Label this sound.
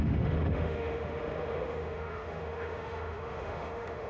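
engine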